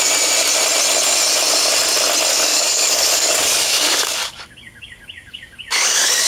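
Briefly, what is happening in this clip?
Small electric drive motors and gears of a toy remote-control kart (Mario Kart 8 Anti-Gravity RC Racer) whining as it drives on concrete. The whine rises in pitch several times as it speeds up.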